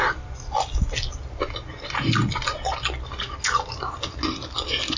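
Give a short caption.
Close-miked eating sounds of a man chewing fufu with vegetable soup: irregular wet mouth clicks and smacks, a few sharper ones standing out, over a faint low hum.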